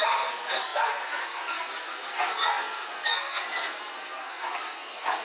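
Dogs barking and yipping in short, irregular bursts over a steady hubbub of voices.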